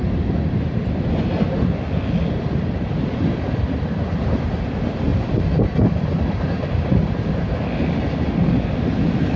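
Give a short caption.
Freight cars of a loaded rock train rolling through a grade crossing: a steady rumble of wheels on the rails.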